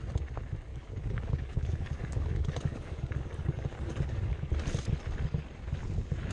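Wind buffeting a chest-mounted GoPro's microphone as a 2015 Cannondale Jekyll 4 mountain bike rolls along a dirt singletrack, with scattered clicks and rattles from the bike over the rough trail. There is a brief brighter hiss about four and a half seconds in.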